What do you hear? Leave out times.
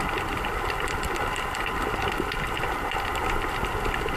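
Underwater sound from a snorkeler's camera.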